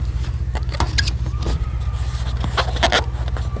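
Tape and a rubber balloon being handled as the balloon is taped to a drinking straw: scattered short clicks and rubs, over a steady low hum.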